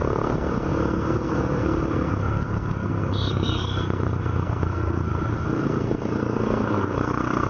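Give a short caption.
Honda CB300's single-cylinder engine running steadily as the motorcycle cruises in gear, heard from the rider's seat; the bike is geared with a 15-tooth front sprocket.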